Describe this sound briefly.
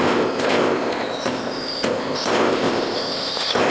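Manual mascletà: firecrackers lit by hand going off in a rapid, unbroken run of sharp bangs.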